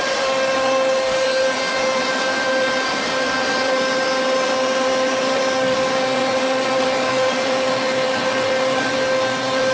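Fulltek PA-3713 CNC router's spindle running at speed while its cutter machines solid wood: a steady high whine with a dense cutting noise beneath it, unchanging throughout.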